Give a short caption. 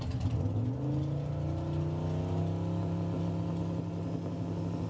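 Drag race car engines revving hard.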